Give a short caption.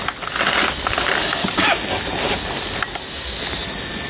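Steady high insect chorus of tropical forest.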